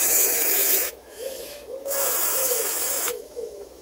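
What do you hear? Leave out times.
WD-40 aerosol can spraying in four hissing bursts with short pauses between, putting oil down the valve springs of an old OHV twin engine.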